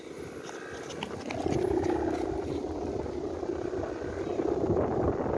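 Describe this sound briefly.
Wind buffeting the microphone in gusts, with a low droning rumble underneath.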